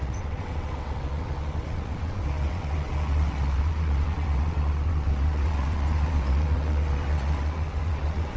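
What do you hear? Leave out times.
Heavy diesel machinery running.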